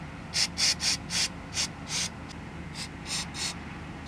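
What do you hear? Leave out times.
Aerosol carburetor cleaner sprayed onto an opened motorcycle carburetor in hissing blasts.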